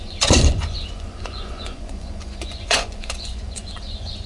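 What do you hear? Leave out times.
A handful of sharp snaps and clicks from multi-grip pliers working a small copper coil just pulled from a CRT TV circuit board.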